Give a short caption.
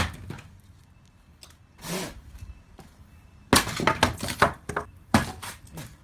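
Firewood knocking and cracking: sharp, loud wooden knocks at irregular intervals, some single and some in quick runs of several.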